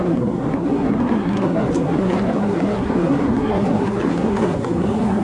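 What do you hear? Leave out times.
Strong wind buffeting the microphone: a loud, steady rumble that covers everything else.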